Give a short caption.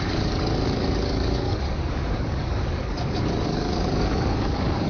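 Go-kart engine running hard, its pitch rising again and again as the kart accelerates out of corners and along the straights, over a heavy steady rumble of wind and track noise on the onboard microphone.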